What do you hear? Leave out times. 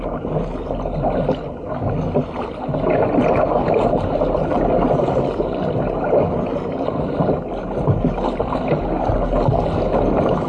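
Water rushing and splashing along the hull of a Stealth 457 fishing ski paddled at sea, with paddle blades dipping and spray spattering in a steady, uneven wash.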